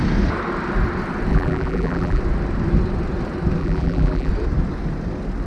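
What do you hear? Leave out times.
Riding noise from a bicycle on the road: a steady rumble of wind on the microphone with road and traffic noise.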